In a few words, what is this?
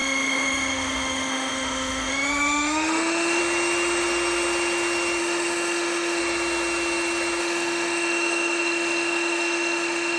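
hand mixer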